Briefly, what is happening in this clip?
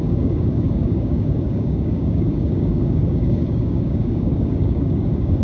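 Steady cabin noise inside a Boeing 737-900ER in flight: a deep, even rumble of airflow and its CFM56-7B turbofan engines.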